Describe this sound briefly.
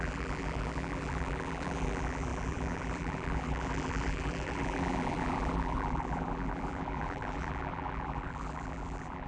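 Town street traffic noise.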